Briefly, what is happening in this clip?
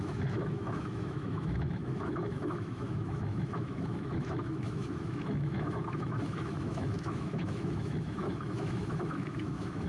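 Steady rush of water and spray along a Hobie 18 catamaran's hulls sailing at about 14 to 16 mph, mixed with loud wind noise on the microphone.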